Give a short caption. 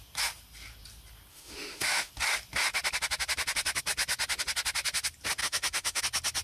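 Abrasive sanding sponge scrubbed over thin metal strips to clean them. It starts with a few slow, separate strokes.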